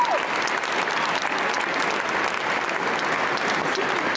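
Audience applauding steadily, a dense patter of many hands clapping. A single held whistle sounds over it at the start and drops away within the first half-second.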